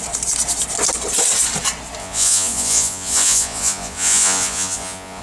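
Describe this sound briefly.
Hands handling a cardboard phone box and its paper inserts.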